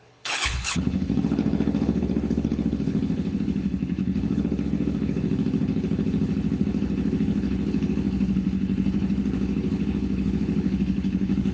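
CFMoto NK400's parallel-twin engine starting about half a second in with a short crank, then idling steadily with a rapid, even pulse through a loud aftermarket slip-on muffler.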